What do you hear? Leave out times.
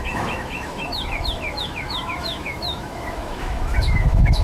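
Small songbirds chirping.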